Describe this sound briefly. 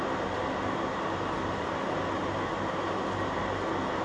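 Metal lathe running in screw-cutting mode, its gear train and imperial lead screw driving the carriage with the half nuts engaged while it cuts a 3.5 mm pitch thread in steel.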